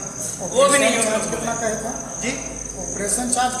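A man's voice speaking in short, broken phrases, over a steady high-pitched whine that runs throughout.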